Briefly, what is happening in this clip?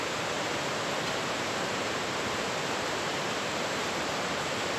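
River water rushing: a steady, even hiss with no breaks or single pops.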